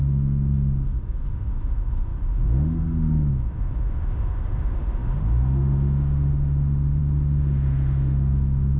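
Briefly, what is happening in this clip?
A Toyota JZX100's turbocharged 1JZ-GTE VVTi straight-six engine pulling along at a steady drone, heard from inside the cabin while driving. Several times the pitch swells up briefly and drops back as the car accelerates and changes gear.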